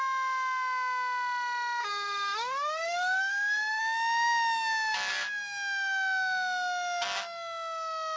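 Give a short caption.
Fire engine siren sounding.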